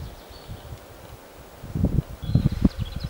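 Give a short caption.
Outdoor ambience.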